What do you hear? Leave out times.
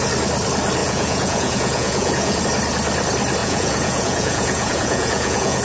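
1990 Ford F-150 pickup's engine idling steadily, heard from the open engine bay, with an odd hollow sound that the owner puts down to echoes off an open garage in front of the truck.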